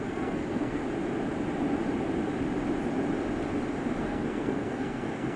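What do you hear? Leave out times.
Steady running noise inside a refurbished Nagoya Municipal Subway 2000-series car with IGBT VVVF inverter, as the train runs through the tunnel: wheels on rail and the car's rumble, holding an even level with no braking or stop.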